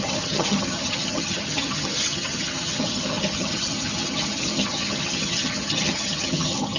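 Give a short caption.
Kitchen tap running, its stream splashing over hands rinsing a skinned frog in a sink.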